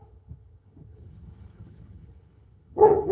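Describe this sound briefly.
A Pomeranian barking.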